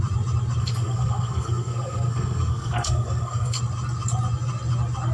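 A person chewing soft food, with a few faint smacking clicks, over a steady low hum.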